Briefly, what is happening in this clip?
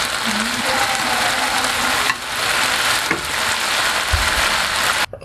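Beef and green beans stir-frying in a hot pan.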